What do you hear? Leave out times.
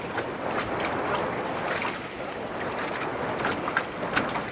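Choppy lake water slapping and splashing against a small boat's hull in an irregular stream of short splashes.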